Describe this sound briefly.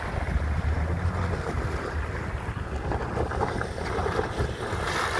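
Chevrolet Trailblazer SUV's engine pulling it up a steep, muddy slope, with wind buffeting the microphone.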